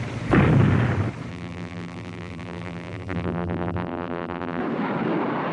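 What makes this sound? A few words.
naval gun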